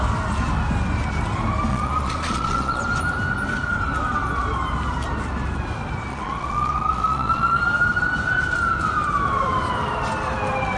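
An emergency vehicle's siren wailing, its pitch slowly rising and falling in cycles of about five seconds, over a low background rumble.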